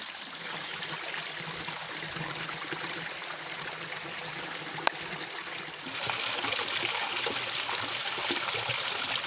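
Mountain stream trickling and running over stones into a shallow pool. The water grows louder about six seconds in, and there is a single sharp click shortly before.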